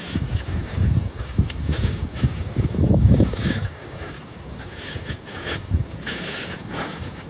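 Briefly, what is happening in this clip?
A steady high-pitched insect drone from the coastal scrub, with soft footsteps on a sandy trail and now and then a low wind rumble on the microphone.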